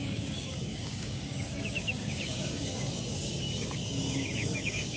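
Muscovy ducklings peeping in short, quick runs of high chirps, a burst about two seconds in and more near the end.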